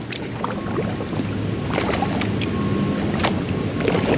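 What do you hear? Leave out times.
Steady wind and water noise around a kayak on open water.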